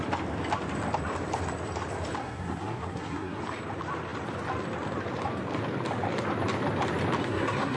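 Horses' hooves clip-clopping on a paved street, a few sharp strikes a second, over a steady bed of street noise.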